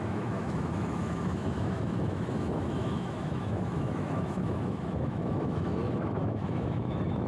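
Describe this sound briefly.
Loud, steady roar of road traffic, with a jet airliner climbing overhead after take-off.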